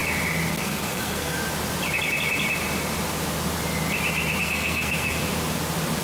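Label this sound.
animal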